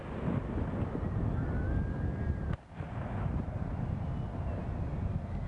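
Aerial fireworks shells bursting, three sharp booms about three seconds apart, over a steady low rumble.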